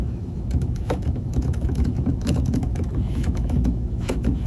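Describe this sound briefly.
Typing on a computer keyboard: quick, irregular key clicks throughout, over a steady low room hum.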